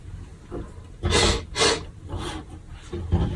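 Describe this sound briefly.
Paperboard jigsaw puzzle pieces being slid, shuffled and set down on a tabletop by hand.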